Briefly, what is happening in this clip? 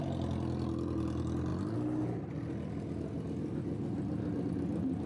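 Motorcycle engines running at idle.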